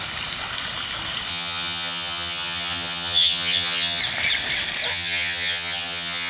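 Ducklings peeping: a quick run of short, high peeps starting about halfway through and fading near the end, over a steady low background rumble.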